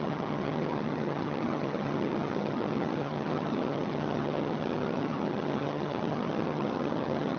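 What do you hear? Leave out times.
Shallow, rocky river rushing over stones and boulders in white riffles, a steady, even rush of water.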